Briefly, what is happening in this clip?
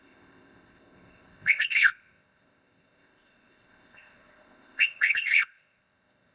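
Red-whiskered bulbul singing.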